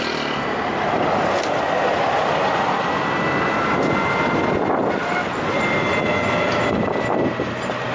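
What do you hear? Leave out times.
Ride in an open-sided motorized tricycle through city traffic: vehicle and road noise with a steady high whine, and a few brief swells as other vehicles pass close by.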